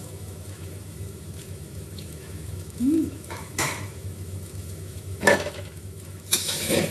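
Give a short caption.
Metal spatula scraping and tossing fried rice around a large metal wok, over a steady frying sizzle.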